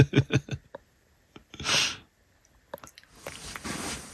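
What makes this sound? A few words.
voice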